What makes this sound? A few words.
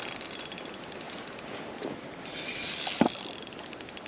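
fishing reel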